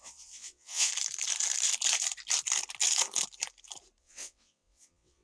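Foil wrapper of a 2017 Topps Series 1 baseball card pack being torn open and crumpled: a dense crinkling from about half a second in until nearly three and a half seconds in. After it come light clicks and rustles as the stack of cards is handled.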